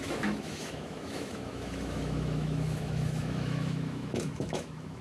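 A low motor hum with a steady pitch swells in the middle and fades again, with a few sharp knocks near the end.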